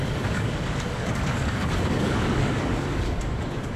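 Steady rumbling noise of a steel conveyor gallery and its support trestles collapsing after explosive cutting charges.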